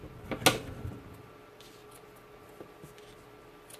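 Hands handling paper and fiber on a tabletop: one sharp click about two-thirds of a second in, then a few faint small ticks and rustles.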